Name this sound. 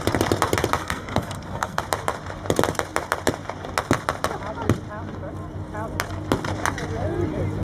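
gunfire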